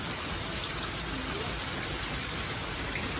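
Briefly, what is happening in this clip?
Heavy rain falling steadily, an even hiss of rain with no other sound standing out.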